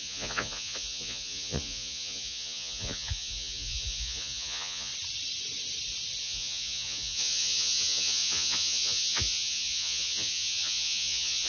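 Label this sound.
hiss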